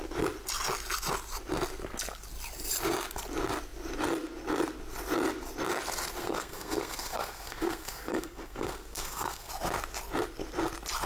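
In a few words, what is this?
ice chewing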